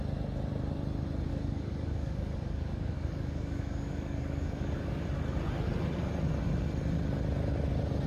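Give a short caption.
Jet aircraft engines running.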